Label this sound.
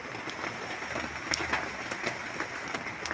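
rain and fire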